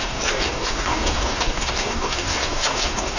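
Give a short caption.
Close-miked eating: a person chewing packaged snacks, a spicy snack strip and a chocolate sandwich cookie, with many small wet clicks and crunches.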